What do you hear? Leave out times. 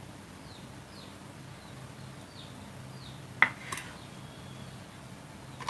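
Light knocks and taps of a knife and boiled eggs on a wooden cutting board as the eggs are halved and the halves set down.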